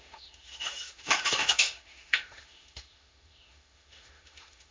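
Garden hand tools being handled and moved about on wooden shelving: a few sharp knocks and a short burst of metallic rattling about one and a half seconds in, then quiet.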